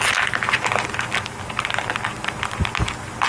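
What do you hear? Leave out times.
Trading cards and a pack wrapper being handled.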